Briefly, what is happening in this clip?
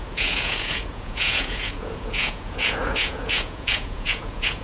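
A 1940s GEM Flip Top G-Bar single-edge safety razor with a new GEM blade cutting through lathered stubble on the neck.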